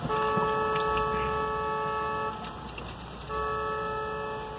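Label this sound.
car horn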